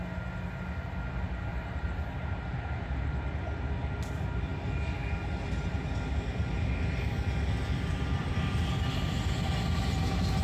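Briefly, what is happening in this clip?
Railroad grade-crossing warning bell ringing steadily over the rumble of an approaching diesel freight locomotive.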